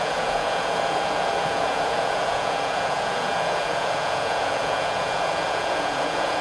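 Hot-air blower of a BK200S BGA rework station running steadily while its nozzle heats a chip on an iPhone 6 board: an even rushing hiss with a few faint steady tones.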